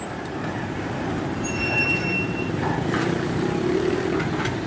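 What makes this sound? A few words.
horn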